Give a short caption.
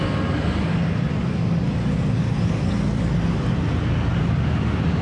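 Steady low rumble of outdoor background noise, like distant traffic or machinery.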